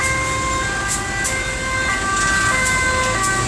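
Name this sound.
siren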